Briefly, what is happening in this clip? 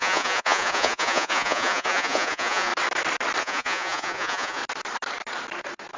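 A large crowd applauding.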